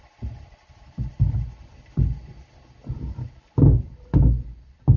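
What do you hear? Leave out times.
Wooden floorboards knocked and set down with repeated thunks.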